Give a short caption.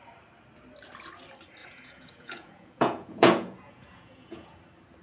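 Water poured from a steel tumbler into a pressure cooker of soaking rice and peas, splashing and dripping faintly.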